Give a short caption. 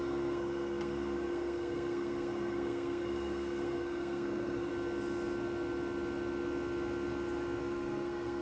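Airliner jet engines and airflow heard inside the passenger cabin during the climb after takeoff: a constant drone with a strong steady hum tone over an even rush of air.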